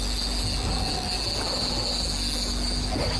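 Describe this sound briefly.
Boat motor running steadily at trolling speed: a low rumble with a steady high-pitched whine over it.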